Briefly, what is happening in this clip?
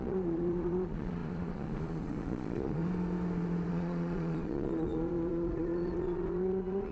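Inline-four superbike engine pulling up through the gears and dropping back with downshifts. The pitch climbs and falls several times.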